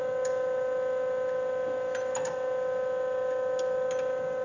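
Doall D-6 hydraulic surface grinder running under power, with its spindle, hydraulic pump and longitudinal table feed on: a steady, even pitched hum with a few light clicks.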